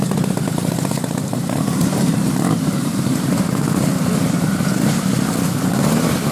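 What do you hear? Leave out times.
A trials motorcycle's single-cylinder engine running hard with rapid, even firing pulses as it climbs over rocks.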